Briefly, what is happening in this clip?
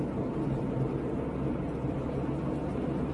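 Car driving at road speed, heard from inside the cabin.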